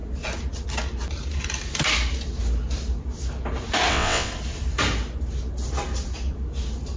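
A few short knocks and clatters of a metal half-sheet pan being picked up and handled, the loudest about four seconds in, over a low steady hum.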